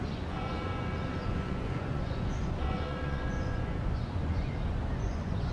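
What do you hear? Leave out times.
Outdoor ambience of birds chirping over a steady low rumble.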